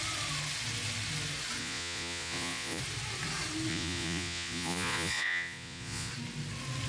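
Pumpkin, potato and pointed gourd pieces sizzling steadily as they fry in oil in a steel kadai, with a few short clicks and clatter about five seconds in.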